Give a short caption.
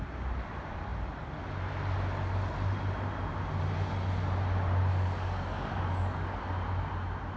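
Road traffic running steadily.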